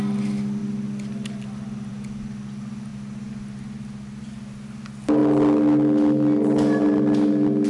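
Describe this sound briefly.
Large hanging temple bell, struck with a swinging log, ringing with a deep, slowly pulsing hum that fades away.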